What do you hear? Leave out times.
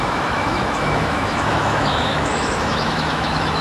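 Steady hum of an electric multiple unit standing at a station platform, with small birds chirping over it in short scattered calls.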